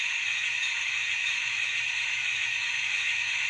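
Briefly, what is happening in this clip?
Digitrax SFX004 Soundbug sound module playing its factory steam-locomotive sounds through a small speaker in an HO-scale Kato SD40-2 diesel. The sound set has not yet been reprogrammed for a diesel.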